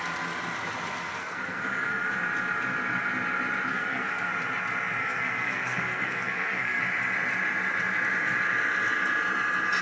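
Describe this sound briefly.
HO scale model of a BN EMD GP15-1 diesel locomotive running with its freight train: a steady mechanical hum with held whining tones that grows louder as the train comes near.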